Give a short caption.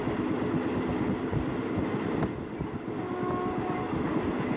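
Diesel-hauled passenger train running on the line, a steady rumble and clatter of wheels on rails.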